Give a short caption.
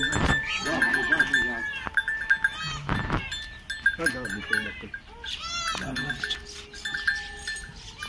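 Goats bleating in a string of high, arching calls, over a steady high-pitched tone and a few sharp knocks.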